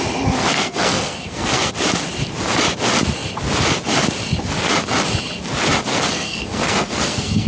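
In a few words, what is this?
fly line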